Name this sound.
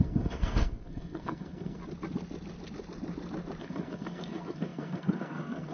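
wind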